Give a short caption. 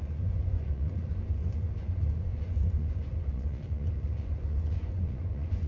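ICF passenger coach running at speed on the track, heard from inside a closed 3rd AC coach: a steady low rumble of the wheels and bogies, with a few faint clicks.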